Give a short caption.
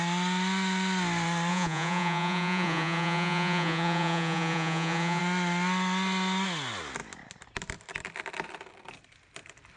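Top-handle chainsaw running at full speed as it cuts through a maple limb.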